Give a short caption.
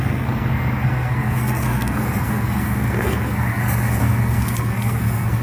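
A steady low motor hum with an even pitch, with faint scattered rustles and ticks from dry grass.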